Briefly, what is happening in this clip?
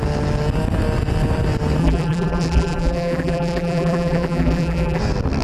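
The nose-mounted glow engine of a Kadet Senior RC plane, heard from an onboard camera as the plane taxis over grass.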